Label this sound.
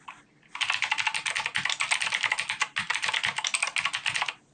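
keyboard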